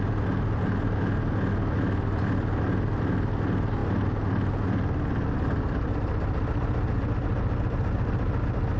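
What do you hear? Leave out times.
Engine of a miniature Class 91 replica locomotive running steadily, heard from on board the train.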